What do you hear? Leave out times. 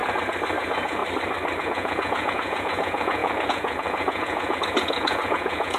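An engine running steadily at idle, with a fast, even pulse.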